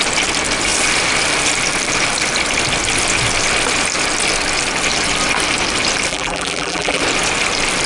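Chicken pieces deep-frying in a wok of hot oil: a steady, dense sizzle and crackle, with two sharp clicks midway.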